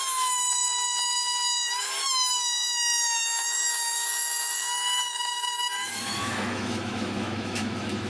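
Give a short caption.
Woodworking tool noise in stages.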